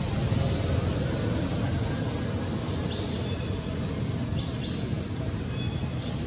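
Birds chirping: short high chirps and quick down-slurred whistles, beginning about one and a half seconds in and repeating irregularly, over a steady low rumble of outdoor background noise.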